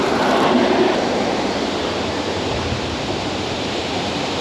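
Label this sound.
flowing water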